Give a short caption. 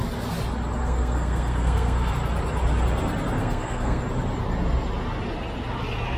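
Diesel truck engines idling, a steady low rumble.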